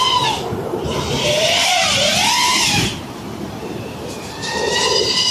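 iFlight Nazgul V2 FPV quadcopter's brushless motors and propellers whining, the pitch rising and falling with the throttle. A louder surge comes about one and a half seconds in, and near the end a held whine drops away as the throttle comes off.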